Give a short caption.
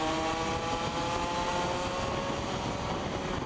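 Rotax Max kart's two-stroke engine heard on board at racing speed.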